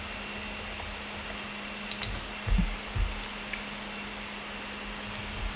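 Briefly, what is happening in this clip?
Computer keyboard keys clicking a few times, sparsely.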